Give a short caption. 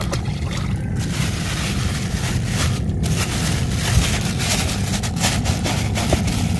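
Plastic bags crinkling and rustling close by as hands work a bran groundbait mix inside them, with short crackles throughout, over a steady low rumble.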